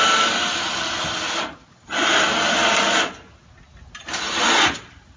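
A small electric motor running and stopping in three stretches: a long run that stops just under one and a half seconds in, a second run of about a second, and a short last run near the end.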